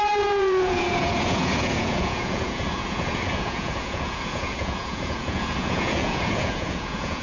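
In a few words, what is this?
train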